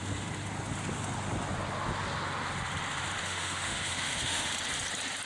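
Miniature steam locomotive and its passenger car running past on the raised track: a steady rolling rumble and hiss with a low hum underneath.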